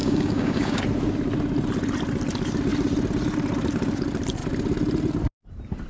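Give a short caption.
Fishing boat's engine running steadily, with a few knocks on the boat.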